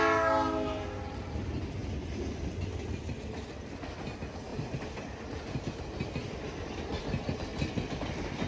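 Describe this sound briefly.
Diesel locomotive horn sounding a multi-note chord as the train approaches.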